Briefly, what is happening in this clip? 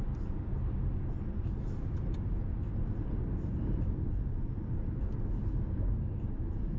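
Car being driven: a steady low rumble of road and engine noise.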